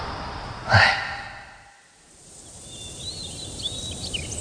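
A short sigh about a second in, then a moment of dead silence. Faint bird chirps then fade in over a light hiss of outdoor ambience.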